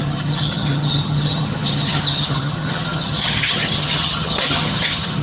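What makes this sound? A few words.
outdoor ambience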